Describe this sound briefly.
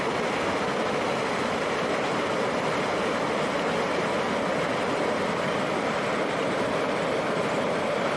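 Muddy water pouring out through the arched culverts of a concrete spillway and churning downstream: a steady, unbroken rush of water.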